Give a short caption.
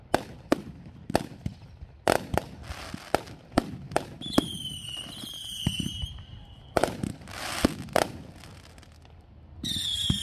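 Fireworks display.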